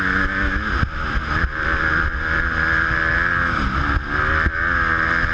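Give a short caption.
Dirt bike engine revving up and down over and over as the rider opens and closes the throttle through the gears.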